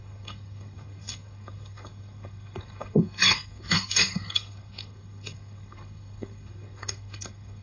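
Metal spoon scraping and clinking against a ceramic plate while scooping up fried rice: a short cluster of sharp clicks about three seconds in, with a few faint ticks before and after.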